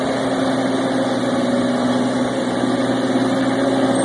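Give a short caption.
Distant vehicle engine running steadily, its pitch shifting a little now and then.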